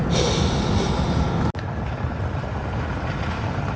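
Steady low rumble of a car cabin, with a loud breathy rush of air close to the microphone lasting just over a second, starting a moment in. The sound drops out briefly about halfway through.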